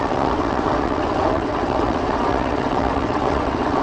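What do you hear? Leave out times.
Scania 140 Super's 14-litre turbocharged V8 diesel idling steadily.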